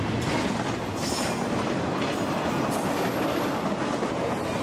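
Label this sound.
train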